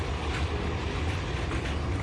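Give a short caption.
Class 35-800 EMD diesel locomotives running with a steady deep engine drone as they haul a slow freight train, with the rattle and clank of the loaded wagons over the track and a thin steady whine above it.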